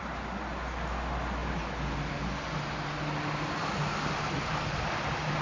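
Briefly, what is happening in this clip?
Model railway train running on the layout's track.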